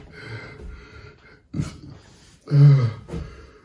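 A man breathing audibly and letting out a short, loud voiced exclamation a little under three seconds in, his reaction to the burn of a very hot chicken wing.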